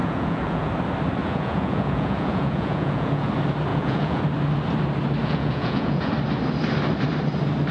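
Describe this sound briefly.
Steady noise of heavy road traffic on the nearby highway bridges.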